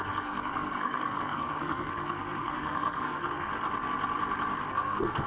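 Electric ice cream maker's motor running steadily, turning the paddle in the freezer bowl as it churns the mix, with a steady hum. There is a short knock about four and a half seconds in.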